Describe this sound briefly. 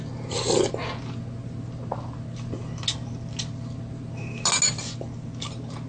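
A person eating and chewing, with scattered small clicks of a metal spoon and chopsticks against the dishes.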